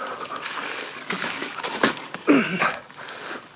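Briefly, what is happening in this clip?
Mountain biker breathing hard with effort while grinding up a steep rock ledge.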